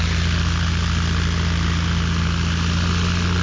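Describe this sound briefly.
A steady engine drone.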